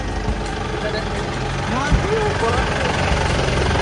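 A vehicle engine idling with a steady low hum, with people talking faintly in the background.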